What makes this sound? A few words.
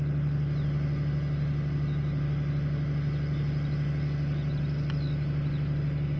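engine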